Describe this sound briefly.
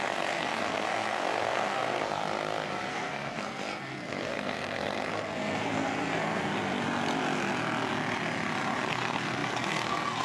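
A pack of dirt-track racing kart engines running hard together, several buzzing pitches rising and falling over one another as the karts accelerate and lift through the turns.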